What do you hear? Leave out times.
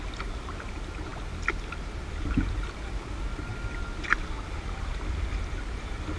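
Sea kayak being paddled on calm water: faint, irregular splashes and drips of the paddle strokes and water lapping at the hull, over a steady low rumble.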